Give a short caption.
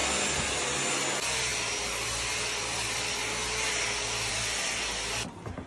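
Handheld orbital sander running steadily with a faint whine, its pad grinding the old finish off herringbone parquet.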